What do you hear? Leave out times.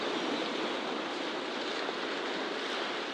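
A steady rushing noise with no distinct events, swelling somewhat in loudness a few times.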